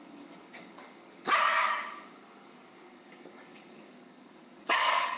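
Six-month-old Lhasa Apso puppy barking twice: a single bark about one and a half seconds in and another near the end, each short and fading quickly.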